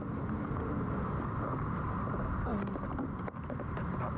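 Plastic kick panel trim pried up and handled, giving a few sharp clicks and snaps, over a steady low rumble.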